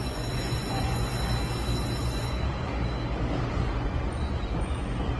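Steady low humming drone of a JR East E657 series electric train standing at the platform with its onboard equipment running.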